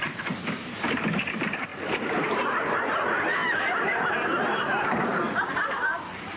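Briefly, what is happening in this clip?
Sitcom audience laughter, a laugh track.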